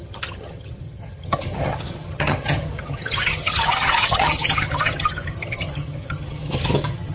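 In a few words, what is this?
water splashing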